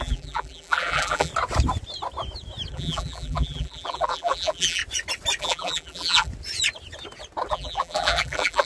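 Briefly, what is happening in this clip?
Chickens clucking and calling, with many short high calls repeating throughout and scattered knocks.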